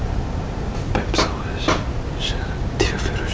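A man whispering softly: a string of short, breathy syllables with hissing s-sounds and no voiced speech.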